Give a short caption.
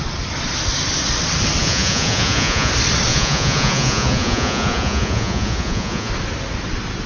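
A bus passing close on a wet road.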